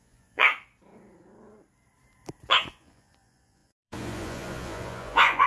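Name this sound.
dog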